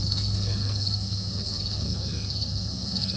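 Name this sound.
insects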